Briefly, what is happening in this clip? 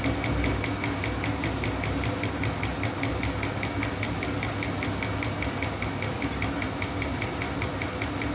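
Siemens front-loading washing machine running its wool wash, the drum turning with a rapid, even clicking over a low motor hum.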